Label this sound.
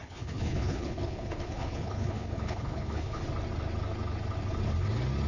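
truck engine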